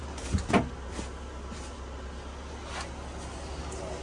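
Padded dinette seat cushions being laid down over the table, giving two soft thumps close together about half a second in and a faint click later, over a steady low hum.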